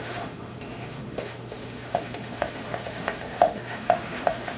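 Crumbly crust mix and melted butter being stirred in a stainless steel mixing bowl: a steady scraping with light clinks of the utensil against the bowl, about two a second.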